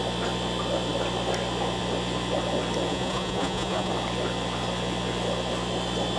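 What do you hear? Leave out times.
Steady electrical hum of running aquarium equipment, with a constant high whine over a hiss, unchanging throughout.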